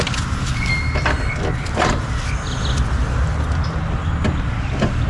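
A handful of sharp clicks and taps from hand work on the unit's wiring and capacitor, the loudest about one and a half seconds in, over a steady low hum.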